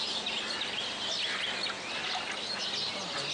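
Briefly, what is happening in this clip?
Many small birds chirping, their short high calls overlapping in a steady chorus.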